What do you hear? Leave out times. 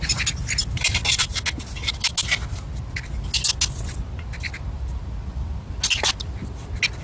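Scattered light clicks and taps of steel pipe frame parts and fittings being handled and fitted together, with a few short stretches of metal scraping.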